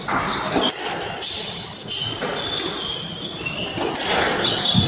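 Squash rally: the ball cracks off the rackets and walls again and again, with shoes squeaking in short chirps on the wooden court floor, echoing in the hall.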